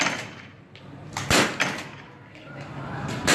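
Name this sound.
rifle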